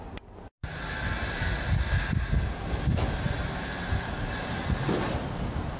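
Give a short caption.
Outdoor town street noise.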